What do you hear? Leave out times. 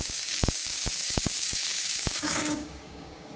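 Stick (MMA) welding arc from an inverter welder at 196 amps. A few short metallic clicks come first.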